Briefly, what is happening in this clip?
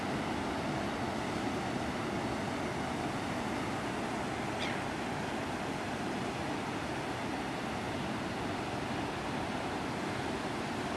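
Ocean surf breaking on a beach: a steady, continuous wash of waves.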